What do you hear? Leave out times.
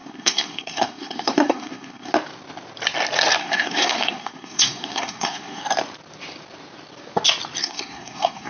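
Ice cubes being bitten and chewed close to the mouth: soft crunches coming in irregular clusters, with a few sharp single clicks between them.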